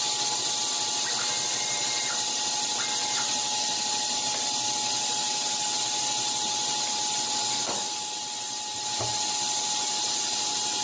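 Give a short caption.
Grizzly G0602 lathe, converted to CNC, turning a metal pulley under programme control: a steady hiss of cutting over a steady whine from the machine.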